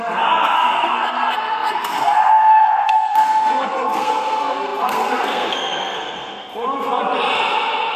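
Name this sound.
voices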